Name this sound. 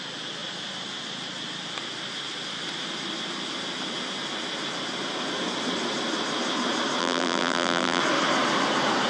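ambient noise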